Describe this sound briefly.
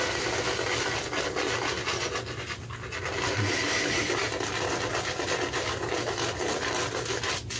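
Badger-hair shaving brush scrubbing shaving soap lather onto a stubbled face: a faint, continuous run of quick scratchy, wet swishing strokes. The knot is holding too much water, so the lather is wet and spattering.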